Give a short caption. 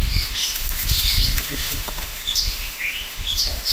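Small birds chirping in quick clusters of short, sliding notes, over a low irregular rumble on the microphone.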